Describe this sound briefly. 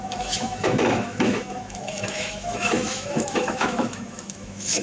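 Wooden spatula scraping and knocking a lump of cooked flour-and-tapioca dough around a non-stick frying pan: a few faint, separate scrapes and taps. The dough comes away from the pan without sticking, the sign that it is cooked.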